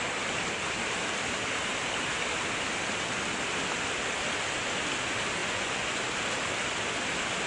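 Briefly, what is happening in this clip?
Waterfall pouring, a steady, even rush of falling water with no change in level.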